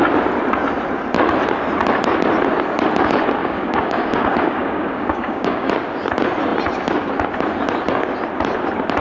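Fireworks display going off in a dense, continuous run of pops and crackles, with no pause.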